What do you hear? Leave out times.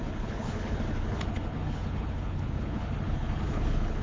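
Semi truck's diesel engine running steadily, heard inside the cab as the truck creeps across a dirt lot.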